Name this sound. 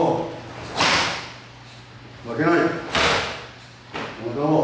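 slap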